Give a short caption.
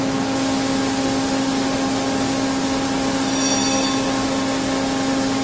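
Horizontal boring mill machining a large workpiece face with its facing head: a steady machine hum with a strong low tone over a hiss.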